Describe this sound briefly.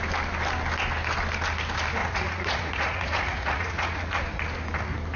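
Audience applauding, with many hands clapping irregularly.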